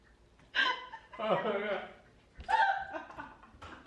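Three short bursts of human vocal sound, laughter mixed with gasping, hiccup-like sputters, as a spoonful of dry cinnamon is taken for the cinnamon challenge.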